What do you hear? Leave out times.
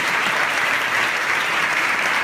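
Sustained, dense applause from a hall audience and the cast on stage clapping, steady and loud without a break.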